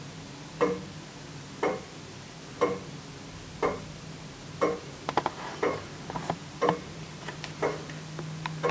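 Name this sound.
clock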